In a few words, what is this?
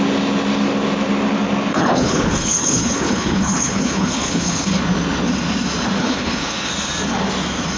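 bench grinder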